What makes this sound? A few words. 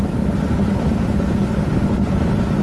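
film soundtrack noise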